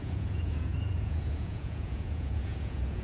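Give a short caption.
Steady low outdoor rumble.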